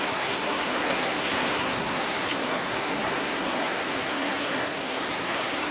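Steady, even hiss of air and lift noise while riding a chairlift, with a faint steady hum underneath and a few faint ticks.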